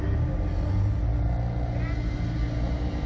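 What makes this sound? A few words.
machine hum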